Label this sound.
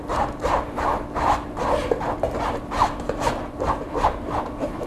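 scraper on sieve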